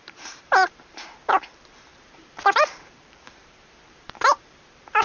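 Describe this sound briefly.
A pet animal's short, wavering whining calls, about half a dozen spread unevenly.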